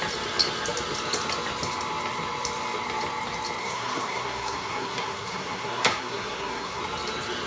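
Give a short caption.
Electric tilt-head stand mixer running steadily, its beater mixing cookie batter of butter, sugar and flour in a steel bowl.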